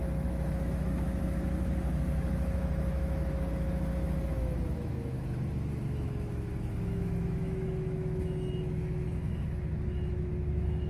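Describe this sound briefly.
Large engine running steadily with a whine.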